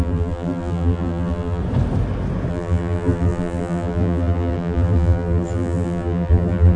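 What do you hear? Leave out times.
Steady low rumble of tyre and engine noise from a car driving at road speed, heard from inside the cabin.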